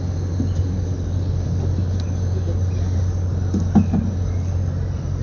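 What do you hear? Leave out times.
Hand work on a small boat engine's propeller-shaft coupling.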